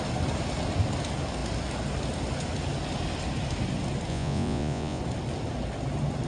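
Heavy rain falling steadily, with a low hum of rush-hour traffic underneath.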